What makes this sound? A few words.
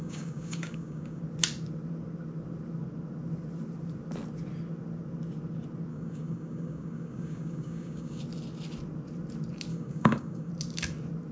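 parts handling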